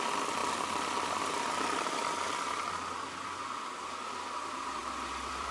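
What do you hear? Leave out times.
Food processor running, mixing biscuit crumbs with melted butter into a cheesecake base: a steady motor whine over a grinding rush.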